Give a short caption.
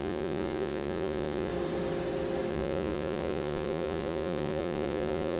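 Shop Sabre CNC router cutting aluminum composite material (ACM) with a 1/8-inch two-flute downcut spiral bit, its spindle set to 16,000 RPM. It makes a steady mechanical hum with a faint high whine.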